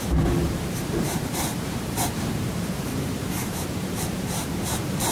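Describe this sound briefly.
Wooden pencil sketching on paper: about a dozen short, separate scratchy strokes at an uneven pace.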